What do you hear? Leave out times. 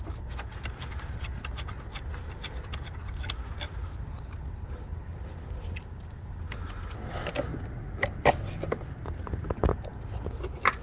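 Ratchet wrench clicking in rapid bursts as a socket turns the nut on a car battery's terminal clamp, with light metallic clinks from handling the loosened clamp and its cover.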